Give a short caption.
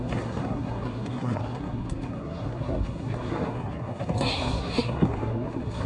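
Kayak paddling: water sloshing with light knocks and clicks from the paddle and hull, and wind on the microphone.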